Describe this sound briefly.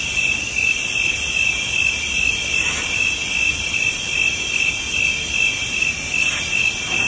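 Steady night chorus of crickets: a high, pulsing trill.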